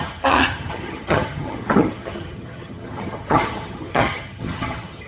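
Skateboard on a smooth concrete floor: about seven sharp clacks of the deck popping and landing, the loudest right at the start, with the wheels rolling in between.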